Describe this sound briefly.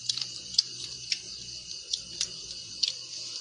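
Steady night chorus of crickets and other insects, with scattered light clicks and taps from people eating by hand from metal bowls.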